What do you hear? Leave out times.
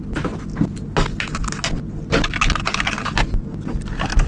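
Quick clicks, taps and rattles of small screws, a precision screwdriver and a plastic hard-drive caddy being handled while a 2.5-inch SSD is fitted into a Mac mini's drive caddy, sped up in fast-forward.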